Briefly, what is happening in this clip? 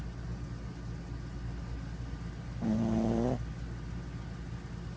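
A small dog snoring in its sleep.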